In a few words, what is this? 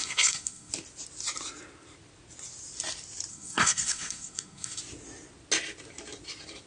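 card pack wrapper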